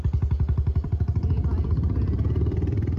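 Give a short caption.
Royal Enfield Bullet's single-cylinder engine, fitted with a 'bada Punjab' aftermarket silencer, thumping in even beats at idle.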